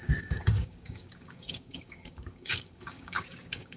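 A large kitchen knife cutting into the thick skin and flesh of a northern pike behind the head. It makes faint, irregular crunching and small clicks, with a few soft thumps in the first second.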